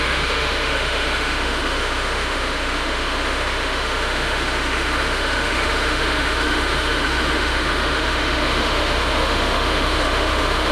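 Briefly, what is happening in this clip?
A 1991 Honda Civic's 16-valve four-cylinder engine with dual-point fuel injection idling steadily.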